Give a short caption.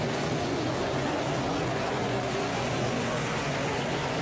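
A pack of dirt-track late model sedans racing, their engines running loud and unbroken together, the engine notes wavering up and down as the cars work through the corners.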